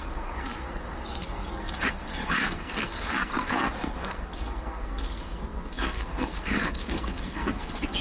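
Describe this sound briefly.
A Labrador and a pit bull scuffling.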